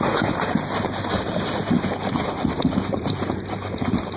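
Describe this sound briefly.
A dog eating.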